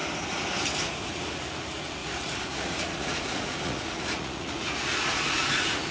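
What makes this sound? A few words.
diesel locomotive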